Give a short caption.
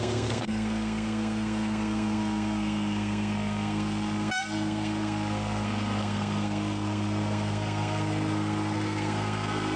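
A diesel-hauled passenger train rolling past, loud and rushing.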